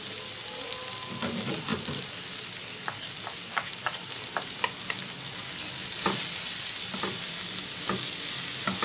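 Sliced onions, bell peppers and spices sizzling steadily in oil in a ribbed grill pan, stirred with a wooden spoon that scrapes and knocks lightly against the pan many times.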